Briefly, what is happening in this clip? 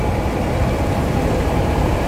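2016 Nissan Murano's 3.5-litre V6 idling: a steady low rumble with a faint even hum.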